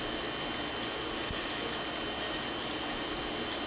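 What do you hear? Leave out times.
Scattered computer mouse clicks over a steady hiss of microphone noise with a thin high whine.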